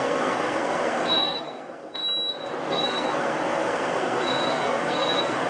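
Frigidaire FFAD2233W1 dehumidifier running with a steady fan hum, and five short high beeps from its control panel as buttons are pressed. The fan noise drops away for about a second, one and a half seconds in, then comes back.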